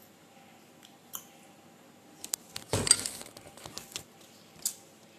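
A hand knocks against and adjusts the recording phone, a loud cluster of bumps and rustle about two and a half seconds in, with scattered light clicks and clinks before and after.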